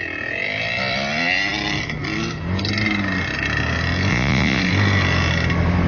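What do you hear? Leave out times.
Dirt bike engines running under way, the pitch rising and falling again and again as the riders open and close the throttle and shift.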